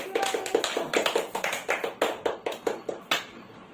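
Hands clapping in quick, even claps, about five a second, stopping about three and a half seconds in.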